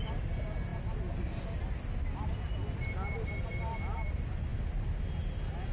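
Outdoor crowd ambience: scattered voices of onlookers over a steady low rumble.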